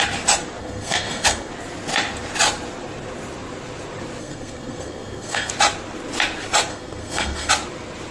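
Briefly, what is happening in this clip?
Large kitchen knife cutting a raw potato on a wooden chopping board: a series of sharp knocks as the blade goes through and strikes the board, in short runs of strokes with pauses between.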